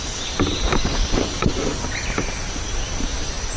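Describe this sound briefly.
Outdoor ambience on a small fishing boat: a steady low rumble of wind and water.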